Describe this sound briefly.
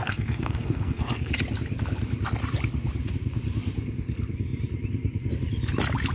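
A small engine running steadily, with water sloshing and a few short splashes.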